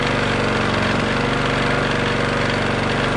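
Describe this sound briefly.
Fishing boat's engine running steadily.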